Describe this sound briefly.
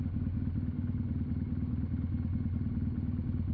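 BMW R nineT's air/oil-cooled boxer-twin engine dropping in pitch through a few steps as the bike slows to a stop.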